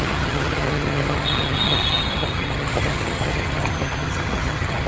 Xinsheng N. Rd., Zhongshan Dist. - walking on the Road
walking on the Road, Traffic Sound
Please turn up the volume
Binaural recordings, Zoom H4n+ Soundman OKM II
Zhongshan District, Taipei City, Taiwan